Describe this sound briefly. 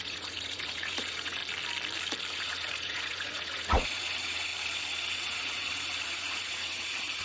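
Cumin seeds frying in hot oil in a wok-style pan.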